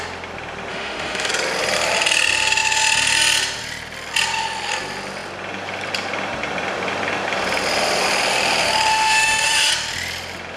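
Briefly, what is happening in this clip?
Wood lathe running while a hand-held turning tool cuts into the inside of a spinning wooden block, hollowing out a wooden glass-blowing mould. The scraping cut swells and fades several times as the tool is pushed in and drawn back, over the steady hum of the lathe.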